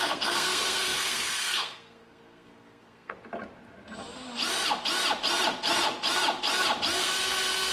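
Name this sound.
power drill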